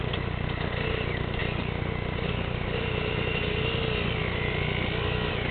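Distant dirt bike engine revving as the bike climbs a rocky hillside, its note rising and falling with the throttle, over a steady low rumble.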